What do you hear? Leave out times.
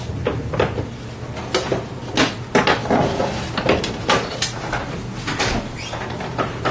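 The lid and case of a Philips GF 110 portable record player being fitted together and handled: a run of irregular hard plastic clicks and knocks.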